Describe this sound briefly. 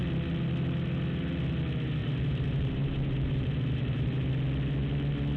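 Blade mQX micro quadcopter's electric motors and propellers running in flight right beside the onboard camera, several steady tones that drift up and down in pitch as the motor speeds change.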